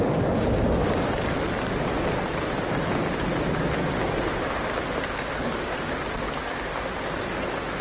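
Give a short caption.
Heavy rain falling steadily in a thunderstorm.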